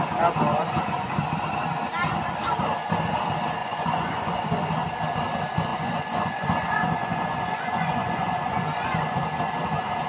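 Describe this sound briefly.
Homemade used-oil burner stove with its blower fan running, a steady rushing hum of forced air and flame with a faint steady whine.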